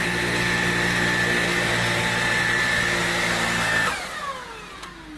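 Bosch Unlimited BCS111GB cordless stick vacuum running on turbo mode with a steady high whine as it cleans pet hair from carpet. It is switched off about three and a half seconds in, and the motor spins down in a falling whine.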